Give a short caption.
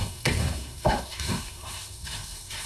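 Wooden spatula stirring and scraping a thick chili and peanut paste around a frying pan while it fries in oil with a soft sizzle. The stirring comes as irregular scrapes and taps against the pan.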